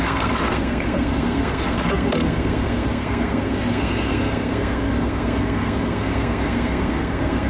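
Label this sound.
knife scraping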